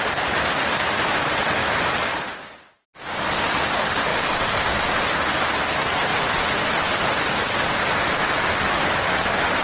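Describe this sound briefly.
Steady rain falling, an even hiss.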